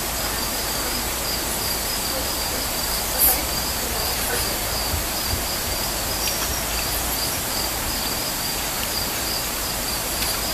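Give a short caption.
Insects chirping in a steady, evenly pulsing high note throughout.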